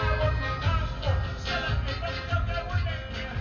Rock band performing songs and shouting slogans to protest, Sony PCM D50 + Soundman OKM II